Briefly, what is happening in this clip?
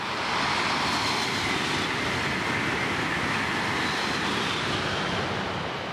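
An Amtrak Acela Express electric trainset passing through the station at speed.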